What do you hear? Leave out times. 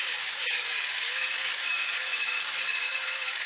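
A small wire wheel on a rotary tool scrubbing rust off a steel ratchet handle: a loud scratching hiss over a steady motor whine.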